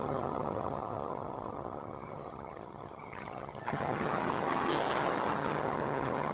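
Sea surf washing up the shore, with a wave rushing in much louder about three and a half seconds in.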